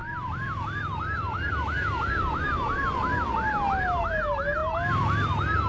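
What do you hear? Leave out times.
Two police sirens wailing together.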